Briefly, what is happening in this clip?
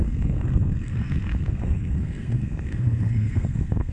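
Steady wind noise on the microphone over the hiss and scrape of ice skate blades gliding and pushing off on clear lake ice, with irregular short scrapes and clicks throughout.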